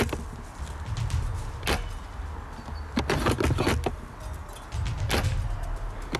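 Scattered clicks and knocks from handling a Tokyo Marui VSR-10 spring-powered airsoft sniper rifle carrying a scope camera, with a quick run of clicks a little after two and a half seconds in, over a low rumble on the microphone.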